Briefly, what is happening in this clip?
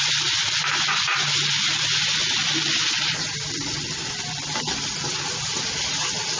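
Tomato-onion puree poured into hot oil in a kadhai, sizzling loudly.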